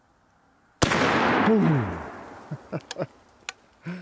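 A single shot from an original 1880s Remington Rolling Block rifle in .45-70 with a black-powder load, about a second in. The report is sharp and dies away slowly over about a second and a half.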